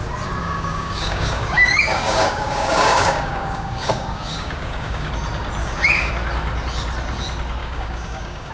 Fuh-Hsing Primary School, Kaohsiung - playing games
next to Primary school, Students are playing games, Standing under a big tree.Sony PCM D50
5 April 2012, 15:14